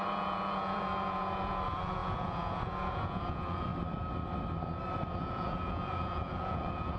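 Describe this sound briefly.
DJI Phantom quadcopter's four propellers and electric motors whining steadily in flight, close up from a camera mounted on the drone. The pitch wavers and shifts as the throttle changes while it manoeuvres and climbs.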